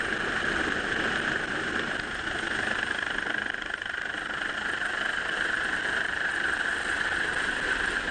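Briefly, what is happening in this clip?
Steady mix of lifeboat engine noise, wind and the rotor and turbine noise of a Coastguard helicopter hovering low overhead.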